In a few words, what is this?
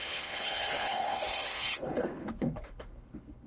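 drill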